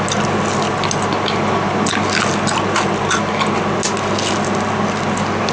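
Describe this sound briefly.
A person biting and chewing Kentucky Fried Chicken, with many short crunches and wet clicks scattered throughout and a faint steady hum underneath.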